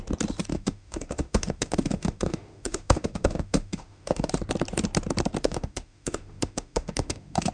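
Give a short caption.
Typing on a computer keyboard: runs of rapid key clicks broken by short pauses.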